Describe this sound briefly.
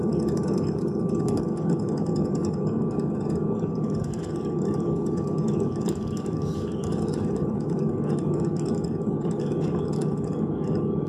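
Steady cabin noise of a Boeing 737-800 taxiing, its CFM56-7B engines at low taxi power, with a constant high whine over the rumble, heard from inside the cabin.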